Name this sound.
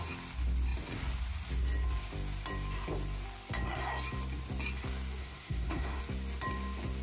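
stirring pot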